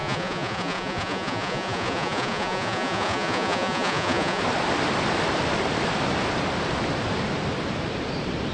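Steady rush of flowing creek water, swelling a little mid-way.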